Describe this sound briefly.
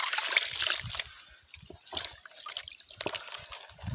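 Soapy bathwater splashing and pouring off a wet terrier puppy held up over a plastic basin, with sloshing in the basin after.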